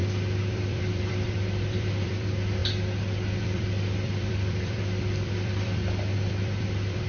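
Steady low hum with faint hiss, level throughout, with a faint click about two and a half seconds in.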